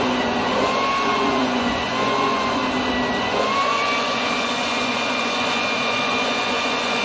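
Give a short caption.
Electric citrus-juicer attachment on a food processor running, its motor whine wavering and dipping in pitch while an orange half is pressed onto the spinning reamer.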